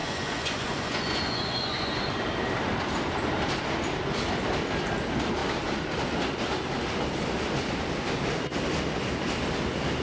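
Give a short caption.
R142 subway train pulling into the station and braking to a stop: a steady rumble with the wheels clicking over the rail joints and squealing on the rails.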